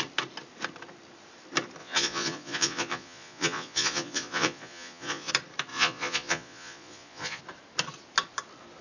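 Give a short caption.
Tongue-and-groove pliers clicking and scraping on a sink pop-up drain's mounting nut as it is tightened, in irregular clusters of sharp metal clicks separated by quieter pauses.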